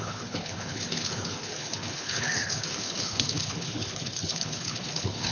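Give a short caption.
Stuffed bread patties frying on a hot grill pan: a soft, steady sizzle throughout.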